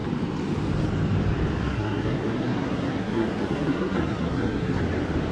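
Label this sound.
surf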